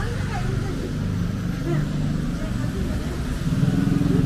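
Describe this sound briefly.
Street traffic at night: a steady low rumble of car engines and tyres.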